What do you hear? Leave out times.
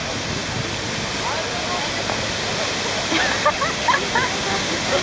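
Large public fountain splashing in a steady rush of falling water, with people talking faintly in the background and a few short sharp clicks.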